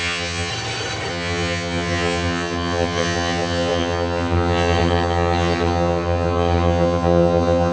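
Freight train tank cars rolling past on steel rails with high-pitched wheel squeal. They are followed about halfway through by a trailing GE ES44AC diesel locomotive, whose steady engine hum grows in the second half.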